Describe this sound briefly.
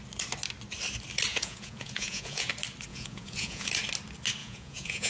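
Kitchen scissors snipping the spiky tips off artichoke leaves.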